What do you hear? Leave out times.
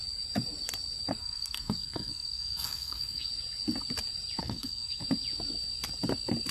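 Insects trilling steadily in high continuous tones.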